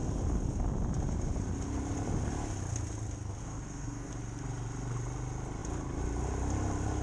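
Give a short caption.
Motorcycle engine running under way on a rough gravel track, with jolts and rattling from the bumpy surface.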